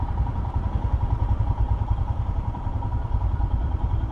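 Royal Enfield Himalayan's 411 cc single-cylinder engine running at low speed, a steady low pulsing beat from the exhaust and engine.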